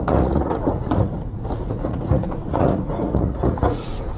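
About half a dozen light clicks and knocks at uneven intervals: hand tools and metal parts being handled while fasteners are removed by hand on a lawn tractor engine.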